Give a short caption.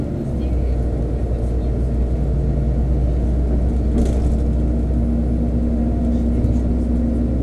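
Bus engine and cabin noise heard from inside a moving city bus: a steady low engine drone with held tones.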